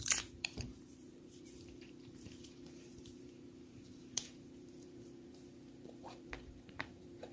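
Paper candy wrappers crinkling and crackling in the fingers as Maoam Bloxx chews are unwrapped: a burst of crackles about half a second in, then scattered light clicks.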